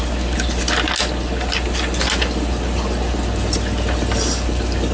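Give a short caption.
A folded paper instruction sheet being drawn out and opened by hand: soft rustling broken by a few sharp paper crackles.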